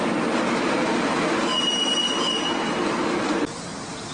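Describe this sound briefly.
Miniature park railway passenger cars running past on a curved track, a dense rolling rumble and clatter of small wheels on rail.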